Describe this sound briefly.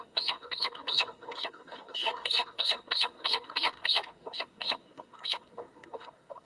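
Chukar partridges calling: long runs of rapid, repeated clucking calls that swell and fade in waves.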